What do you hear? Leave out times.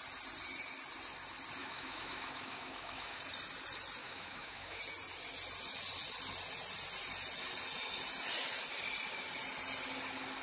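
Sinotruk HOWO heavy truck's diesel engine idling, with a strong steady hiss over it.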